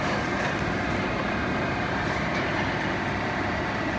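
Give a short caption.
Steady drone of commercial kitchen machinery and fans, with a couple of faint steady tones in it and a few light clicks.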